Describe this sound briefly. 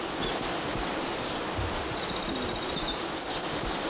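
Outdoor ambience of birds chirping and giving short rapid trills again and again, over a faint steady background hiss.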